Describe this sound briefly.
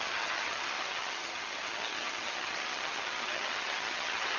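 Steady rain pouring down, a dense, even hiss of drops on leaves and surfaces.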